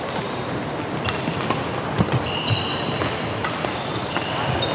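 Badminton rally: rackets hitting the shuttlecock in several sharp knocks, with short high squeaks of sports shoes on the court floor.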